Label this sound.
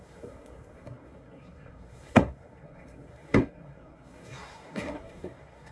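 knocking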